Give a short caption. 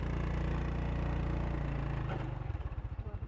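Motorcycle engine running at low speed on a slow ride, heard as a steady low rumble that rises and falls.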